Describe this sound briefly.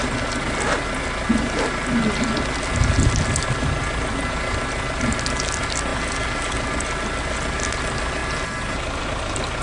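Small electric motor whining steadily as it turns the drum of a homemade toy concrete mixer, with a few scattered clicks.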